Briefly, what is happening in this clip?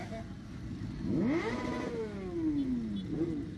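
Several high-capacity sport motorcycles revving over and over, engine notes rising and falling in quick, overlapping blips, with crowd voices underneath.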